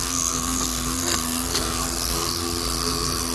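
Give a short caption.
Motorized microneedling pen running with a faint, steady electric hum as it is worked over the skin of the cheekbone.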